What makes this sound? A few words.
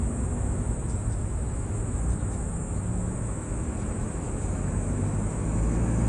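jet airliner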